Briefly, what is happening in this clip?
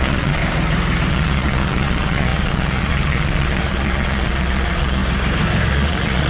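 Branson 2515h compact tractor's diesel engine running steadily, its engine note shifting up and down a few times as it works.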